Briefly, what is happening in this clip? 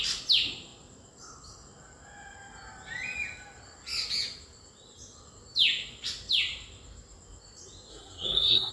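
Small birds chirping.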